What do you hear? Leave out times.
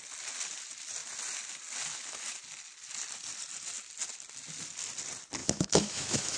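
Packaging material crinkling steadily as it is handled and unwrapped by hand, with several dull knocks along the way.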